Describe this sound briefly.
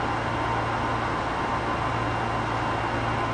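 Steady hum and rumble of an Osaka Metro 25 series subway train, even throughout with a constant low drone and faint steady tones.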